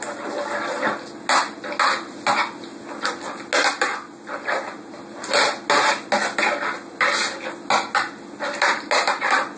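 A utensil stirring ricotta cheese into thick meat sauce in a baking dish, with irregular clinks and knocks against the dish and short scraping sounds between them.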